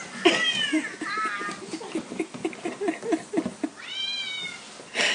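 A cat meowing over and over, about five rising-then-falling calls, played through a phone's small speaker to tease the dogs. A run of short low sounds fills the gap in the middle.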